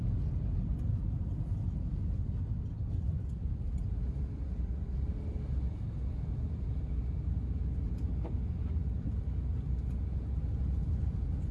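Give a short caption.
Steady low rumble inside the cabin of a Smart Fortwo 451 CDi driving on a snowy road: its small three-cylinder diesel engine running under way, mixed with tyre and road noise.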